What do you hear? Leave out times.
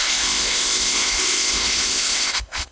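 Cordless drill boring holes through pine-like wooden strips.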